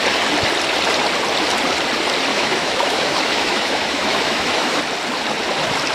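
Rushing water of a shallow river rapid running over rocks, a steady, even rush.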